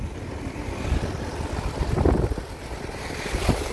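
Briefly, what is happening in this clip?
Wind buffeting the microphone over the wash of sea surf, rising and falling in irregular gusts.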